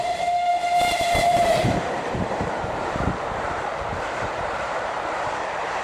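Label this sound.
steam train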